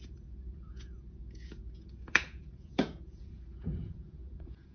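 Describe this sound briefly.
Grated parmesan shaken from its container into a small ceramic ramekin, heard as faint, evenly spaced taps.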